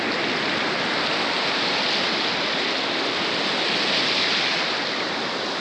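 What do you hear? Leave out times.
Sea surf breaking and washing up the beach.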